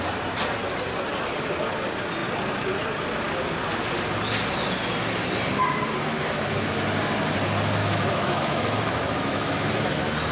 Sevilla, Provinz Sevilla, Spanien - Sevilla - Calle San Luis - people standing in a line
In the narrow street Calle San Luis during the white night. People standing and talking in a line to access the church. The sounds of voices and traffic passing by.
international city sounds - topographic field recordings and social ambiences
Sevilla, Spain, 8 October, ~21:00